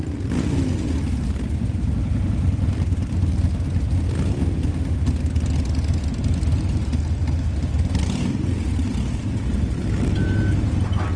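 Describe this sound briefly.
Car engines revving hard, their pitch rising and falling again and again over a deep rumble.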